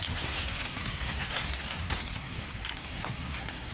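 Steady hiss of light rain with scattered small clicks and crackles, over a low rumble.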